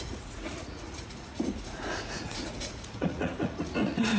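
A man's soft, breathy chuckling, in short bursts that grow louder near the end.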